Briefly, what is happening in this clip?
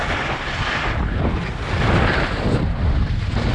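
Skis scraping and chattering over icy, thin snow through a series of turns.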